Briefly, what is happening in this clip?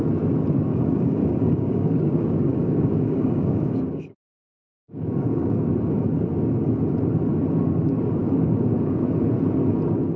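Steady road and engine noise inside a moving car's cabin.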